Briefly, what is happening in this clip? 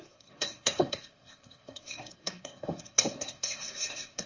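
A metal spoon stirring a sauce in a ceramic bowl, clinking and scraping against the bowl in quick, irregular strokes.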